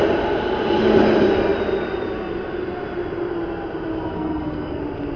Sound effects > Vehicles
Tram00055972TramPassingBy
city, field-recording, tram, transportation, vehicle